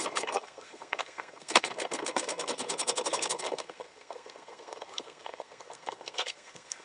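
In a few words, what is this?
ratchet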